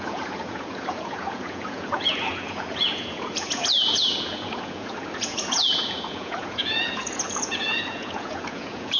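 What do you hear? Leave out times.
Songbirds chirping and trilling, many short overlapping calls.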